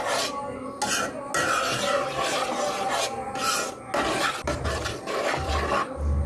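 Metal spoon stirring and scraping around a saucepan of thick, sticky cornflour halwa, a steady rasping with a few clicks of the spoon on the pan. The mixture is being stirred constantly so it does not stick to the pan as it thickens, and a few dull knocks come near the end.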